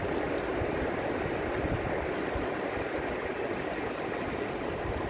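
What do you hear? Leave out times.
Shallow ocean waves washing over a rocky reef shelf and sand at the water's edge, a steady rushing wash of surf.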